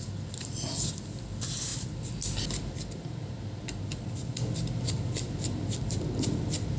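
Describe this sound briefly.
Scattered small clicks and taps of a screwdriver working on screws and of a laptop's battery and internal parts being handled, over a steady low hum.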